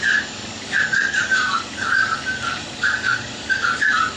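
A whistled tune: short phrases of high, slightly sliding notes with brief pauses between them.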